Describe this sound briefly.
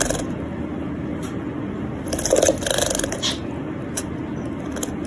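A white Java sparrow bathing in a small plastic bird bath, splashing the water with quick fluttering bursts.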